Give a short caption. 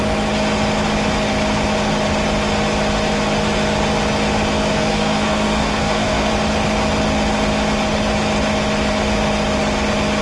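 Kawasaki Versys 650's parallel-twin engine running at a steady cruising speed, one even note that holds without revving or shifting, over a constant hiss of wind and road noise.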